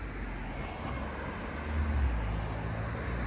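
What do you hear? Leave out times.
Street traffic: cars pass one after another, their engine and tyre noise swelling and fading over a steady low rumble.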